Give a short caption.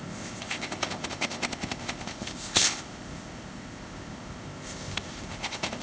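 A coin scraping the coating off a paper scratch-off lottery ticket in quick, short strokes.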